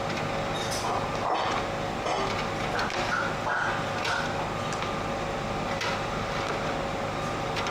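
Kitchen handling sounds: a few light knocks and clatters of cookware over a steady background hum.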